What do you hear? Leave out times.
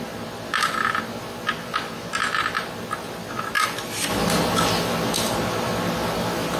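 Light clicks and taps of a metal screwdriver tip against the chrome exhaust headers of a 1:12 diecast motorcycle model, coming in small irregular clusters.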